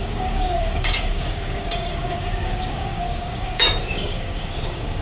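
Metal slotted spoon clinking against an iron kadai while stirring fritters frying in oil: three short clinks, the loudest about four seconds in, over a faint steady background.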